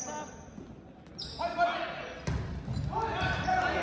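Indoor volleyball play in a gym: two short high sneaker squeaks on the hardwood floor early on, then players shouting calls. A sharp ball hit comes about two and a half seconds in, all echoing in the large hall.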